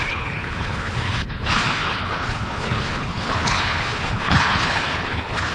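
Ice hockey play in front of the net: skates scraping and hissing on the ice, with several sharp knocks of sticks and puck, one of them a shot on the goalie.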